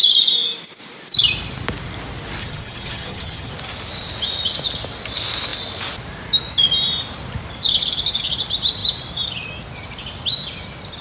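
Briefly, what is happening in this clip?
Wild birds chirping and calling, with many short high notes and quick whistles, some sliding downward in pitch, scattered through the whole stretch.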